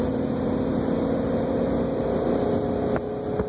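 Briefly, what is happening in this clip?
Malibu wakeboat's inboard engine running steadily at cruise speed, with water and wind noise.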